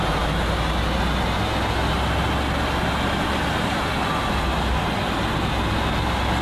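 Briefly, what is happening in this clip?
Audi RS6 Avant (C8) running at a steady speed on a chassis dyno: an even rush of tyre, roller and fan noise over a low, steady engine hum, with no revving.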